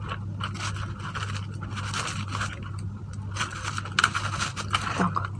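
Rustling and scraping of artificial leaves and stems as a bunch of soap flowers is handled and worked into a basket arrangement, with a few sharp clicks, the loudest about four seconds in. A steady low hum runs underneath.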